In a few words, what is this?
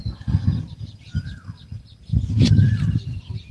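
birds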